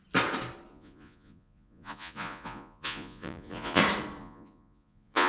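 Vise-grip locking pliers being clamped onto sheet-metal body panels: about five sharp metallic clacks with a brief ring, the loudest about three and a half seconds in.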